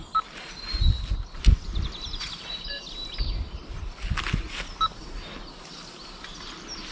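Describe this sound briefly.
Metal detector giving short, high beeps now and then as the search coil is swept over the ground.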